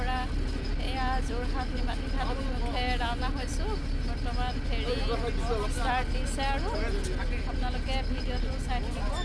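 Steady low drone of a river ferry's engine while under way, with people talking over it.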